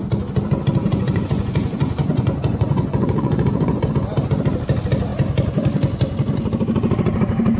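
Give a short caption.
Predator 212cc single-cylinder engine of a drag minibike firing up for the first time.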